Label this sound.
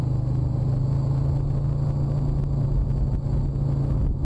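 ATV engine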